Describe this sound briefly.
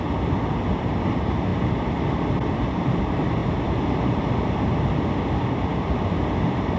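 Steady road and tyre noise of a car driving on a highway, heard from inside the cabin: an even, low noise with no breaks or changes.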